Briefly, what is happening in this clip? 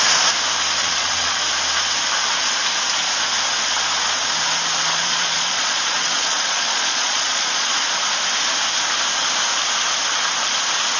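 Steady hiss throughout.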